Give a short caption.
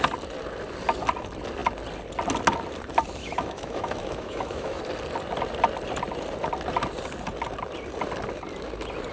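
Scale RC crawler truck's electric motor and geared drivetrain whirring as it crawls over cracked, dried mud, with irregular clicks and crunches from the tyres on the clods.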